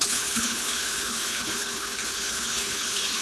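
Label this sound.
water tap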